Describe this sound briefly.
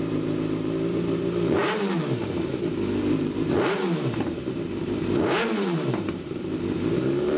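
2014 Kawasaki ZX-6R's inline-four engine running through a Lextek XP13C carbon slip-on silencer.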